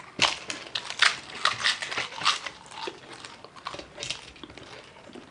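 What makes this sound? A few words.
chewing crisps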